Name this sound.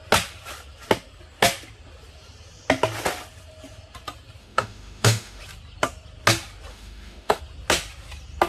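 knocking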